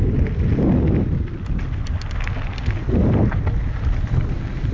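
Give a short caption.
Wind buffeting the camera microphone, with a steady low rumble and scattered rattling clicks from a mountain bike rolling over a dirt singletrack.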